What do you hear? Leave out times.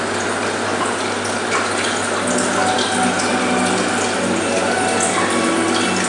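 Steady running, splashing water.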